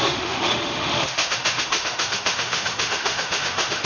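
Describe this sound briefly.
Steam traction engines running along a road, a steady mechanical clatter with a fast, even beat from the engines' motion and exhaust.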